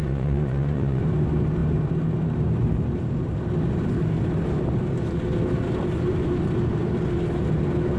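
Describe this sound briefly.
Mazda 323 1.3-litre four-cylinder petrol engine pulling under way, heard from inside the cabin along with tyre and road rumble. The engine note holds fairly steady.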